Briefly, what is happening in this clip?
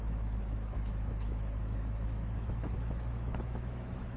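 Steady road and engine noise of a moving car, a constant low rumble with some wind, heard from inside the car.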